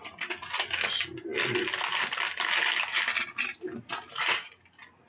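Small hard plastic dome capsule of a blind-box mini figure being worked open by hand: a dense run of plastic clicking and rattling that stops about four and a half seconds in.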